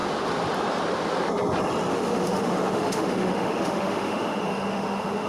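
Steady outdoor background hiss. A faint steady hum joins about one and a half seconds in, with a few faint ticks around the middle.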